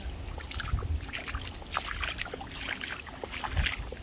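Shallow stream water splashing and trickling in many small irregular splashes, over a low rumble.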